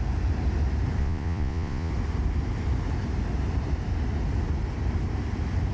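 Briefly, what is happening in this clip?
Steady rush of water discharging from a reservoir outlet and churning into the pool below, heaviest in a deep rumble.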